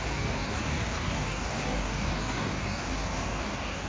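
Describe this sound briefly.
Street traffic noise on a wet city road: a steady wash of passing cars. It grows louder.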